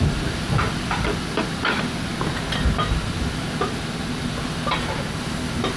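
Beef sizzling steadily on a steel flat-top teppan griddle, with irregular sharp metal clicks and scrapes of spatulas working the meat on the plate from about half a second in.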